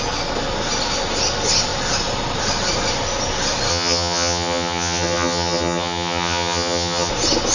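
Steady high-pitched insect chorus, typical of crickets or cicadas, with a few short bird chirps scattered over it.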